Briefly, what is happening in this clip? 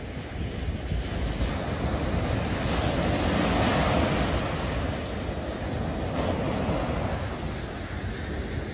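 Sea waves breaking and washing up a sandy beach.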